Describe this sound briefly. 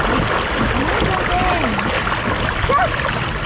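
Kayak paddling on a lake: water sloshing along the hull.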